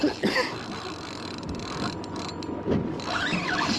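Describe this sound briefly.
Fishing reel and rod working under a heavy fish: the reel is cranked and ratcheted in irregular spells, with knocks and handling noise against the chest-mounted camera.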